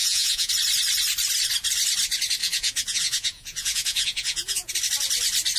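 Young common mynas giving a harsh, rapid, rasping chatter of begging calls with beaks gaping, almost without a break, with a short pause about three and a half seconds in.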